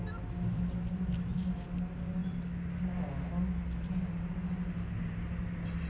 Building, People, Street traffic
10 July 2011, 21:28